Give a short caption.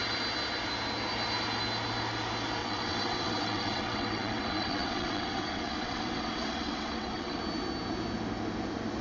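Jet airliner's engines on the airport runway, growing steadily louder as the aircraft comes closer, with a thin steady high-pitched whine over the engine noise.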